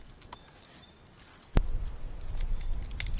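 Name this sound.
twigs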